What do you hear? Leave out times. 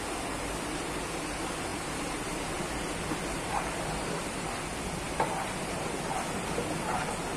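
Rain falling steadily.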